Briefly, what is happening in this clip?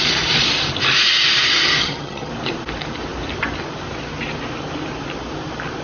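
Heavy breaths out through the nose while chewing a full mouthful of chili cheese fries: a softer rush.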